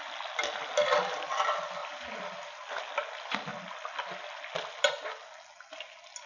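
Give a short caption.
Corn-flour-coated potato pieces deep-frying in a pan of hot oil.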